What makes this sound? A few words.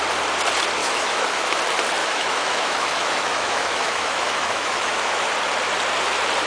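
stream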